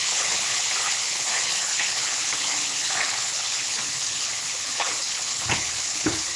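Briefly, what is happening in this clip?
Food frying in hot oil in a pan on a gas stove, a steady loud sizzle.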